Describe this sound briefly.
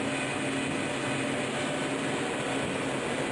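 Kern 150-watt metal-cutting laser at work cutting 18-gauge mild steel: a steady machine drone and hiss.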